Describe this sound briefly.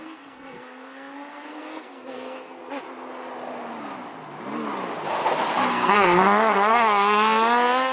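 Rally car engines at high revs, pitch climbing through the gears and dropping sharply on downshifts, with the revs swinging up and down in quick waves through corners.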